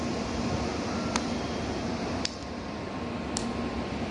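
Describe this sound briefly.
Steady whirring hum of a stopped shinkansen train's air-conditioning and cooling equipment, with a few light clicks.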